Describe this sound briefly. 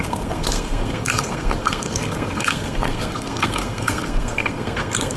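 Close-miked eating of tteokbokki and fried fish cake: chewing and biting, with scattered short crunches and clicks.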